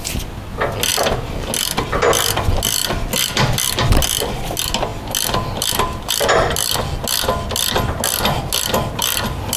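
Hand socket ratchet clicking in steady, evenly spaced strokes as a radius arm lower bracket bolt is backed out. The bolt has been broken loose with a breaker bar and now turns under the ratchet. One duller knock comes about four seconds in.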